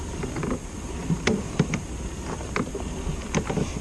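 Fishing kayak under way on a creek: scattered light knocks and clicks from the boat and its fittings, at uneven spacing, over a steady low rumble.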